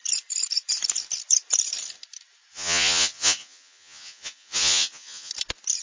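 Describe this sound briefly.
Metal tool work on the van's rear frame: short, irregular bursts of scraping with many sharp clicks and taps between them.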